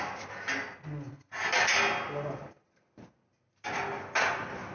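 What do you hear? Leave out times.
Steel rolling shutter and its spring barrel rattling and clanking in irregular bursts as the barrel is levered round with long steel bars to tension the springs.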